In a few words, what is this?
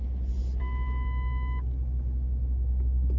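traffic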